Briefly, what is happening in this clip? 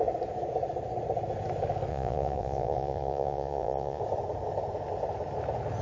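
Radio-controlled truck's electric drive motor and gearbox running with a steady whir as the truck works with a coupled dump trailer on dirt.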